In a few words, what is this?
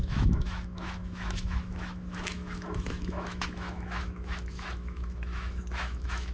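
dog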